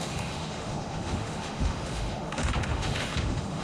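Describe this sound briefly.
Water lapping against a bass boat's hull over a low steady rumble, with a few light knocks.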